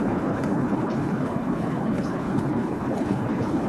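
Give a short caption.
Jet airliner engines giving a steady rushing noise, even in level throughout.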